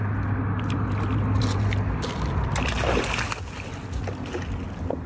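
Lake water sloshing against shoreline rocks, with a louder splash about two and a half seconds in, over a steady low hum.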